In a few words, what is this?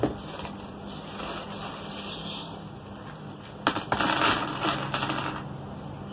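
scissors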